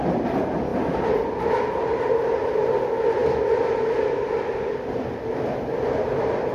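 London Underground 2009 Stock train heard from inside the carriage while running through a tunnel: a loud, steady rumble with a droning tone that is strongest in the middle of the stretch.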